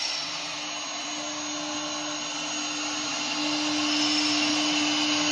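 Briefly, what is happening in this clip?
Air-cooled spindle of an AKG6090 CNC router running with a steady high whine while its bit engraves grooves into a sheet, with a hiss of cooling air and cutting.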